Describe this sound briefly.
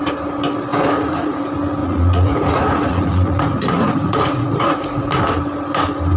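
Metal spoon stirring and mashing tomato sauce in a nonstick pan, crushing the tomato chunks, with frequent irregular clicks and scrapes of the spoon against the pan. A faint steady hum runs underneath.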